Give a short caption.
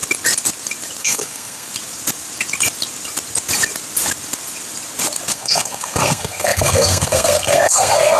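Rain pattering and dripping close by, heard as scattered sharp taps.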